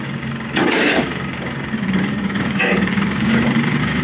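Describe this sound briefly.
ACE mobile crane's diesel engine running while it lifts a railway bogie on chains.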